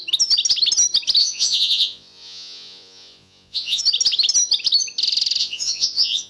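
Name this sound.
songbird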